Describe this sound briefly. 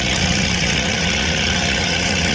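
Antique farm tractor engine running at a steady, unchanging speed.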